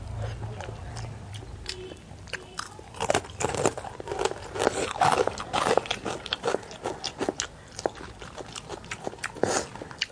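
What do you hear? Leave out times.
Close-miked eating: a person chewing by mouth.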